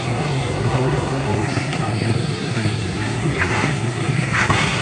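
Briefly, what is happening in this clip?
Steady low hum of a boat engine on the river.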